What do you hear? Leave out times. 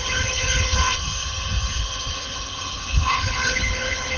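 Cordless rotary tool sharpening a chainsaw chain.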